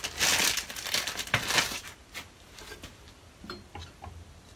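A small clear plastic bag crinkling as it is handled for about the first two seconds, then a few faint clicks of fingers working among the deck's parts.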